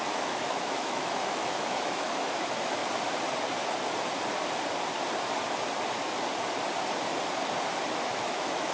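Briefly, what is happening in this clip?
Shallow rocky stream flowing over stones and small riffles: a steady rush of running water.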